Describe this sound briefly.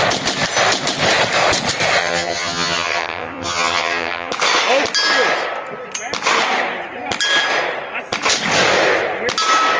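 Gunfire from many guns on a busy shooting range, shots overlapping and echoing.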